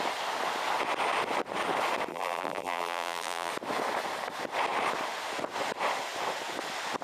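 Wind blowing across the camcorder microphone: a steady rushing noise that swells and dips unevenly in gusts, with brief dropouts.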